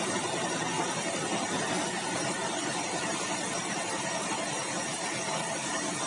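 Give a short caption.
Sawmill band saw running steadily while its blade rips a length of keruing hardwood, a continuous loud machine drone with a hiss of cutting on top.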